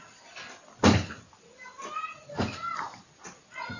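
Two sharp thumps, one about a second in and the louder of the two, the other a second and a half later, with faint wavering calls or voices between them.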